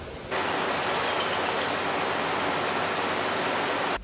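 A loud, steady rushing hiss with no pitch or rhythm to it. It starts abruptly about half a second in and cuts off suddenly at the end.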